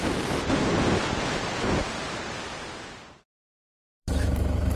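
A loud, even rushing noise that fades away about three seconds in and stops dead, leaving a second of silence. Near the end a steady low engine hum starts.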